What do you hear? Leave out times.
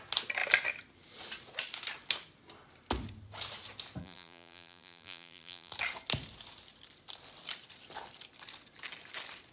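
Plastic packaging of an LOL Surprise ball crinkling and tearing as it is peeled open by hand, in scattered crackles.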